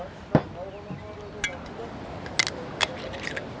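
Sharp click about half a second in, then a few lighter clicks and taps: bottles being handled at the grill between pours into a cast-iron Dutch oven.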